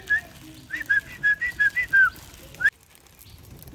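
Person whistling a quick run of short, sharp notes to call pigeons to feed, in two runs with the notes shifting in pitch in the second. The whistling cuts off abruptly about three seconds in.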